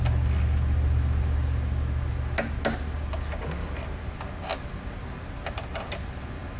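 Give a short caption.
Metal hand tools clicking and clinking on the cylinder head of a Tillotson 212 small engine as its head bolts are being worked loose: scattered sharp clicks.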